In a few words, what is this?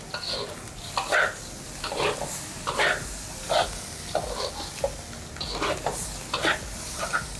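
stirring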